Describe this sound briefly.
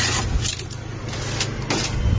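An empty plastic vegetable crate being handled and tipped, giving several knocks and clatters, over a low steady hum.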